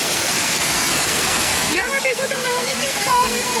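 Shallow rocky stream and waterfall water rushing over stones, a steady, even hiss. A voice speaks briefly over it from about halfway through.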